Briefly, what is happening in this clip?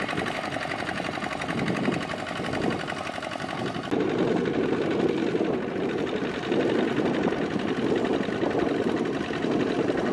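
Single-cylinder diesel engine of a Kubota ZT155-powered walk-behind hand tractor running steadily under load while it plows wet paddy mud.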